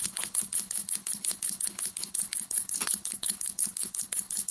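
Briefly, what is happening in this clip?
Solenoid engine running steadily.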